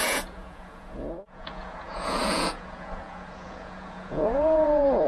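A frightened stray kitten hissing defensively: a short hiss at the start and another about two seconds in. Near the end comes a drawn-out yowl that rises and then falls in pitch. These are the warning sounds of a wary, not yet tame kitten.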